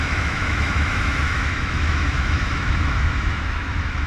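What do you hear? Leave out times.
Honda CBR919RR sport bike at speed, heard from onboard as heavy wind rush on the microphone over the inline-four engine running underneath.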